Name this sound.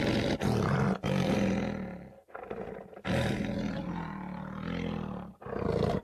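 big cat roar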